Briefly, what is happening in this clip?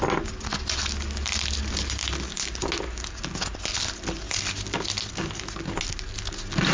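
Blocks of dyed gym chalk snapped and crushed between the fingers, giving irregular crisp cracks and crunches, sometimes several in quick succession, with crumbs pattering onto a pile of broken chalk.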